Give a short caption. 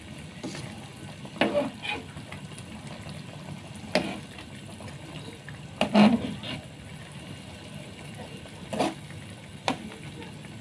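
Metal spatula scraping and clinking against an aluminium wok while fish soup is stirred and the fish pieces turned.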